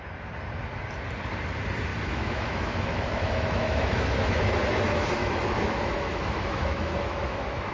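A vehicle passing by: a steady rumbling noise with a faint hum in it, swelling to its loudest about halfway through and then fading.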